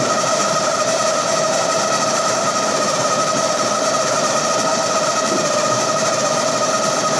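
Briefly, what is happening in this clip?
Hydraulic pump running with a steady whine as it drives an FG-1D Corsair's main landing gear down during a gear-swing test, with a few faint low knocks from the gear as it moves.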